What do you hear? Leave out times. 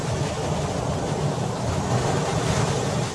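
Ocean surf washing up on a sandy beach.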